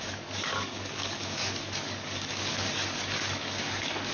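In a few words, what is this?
rooster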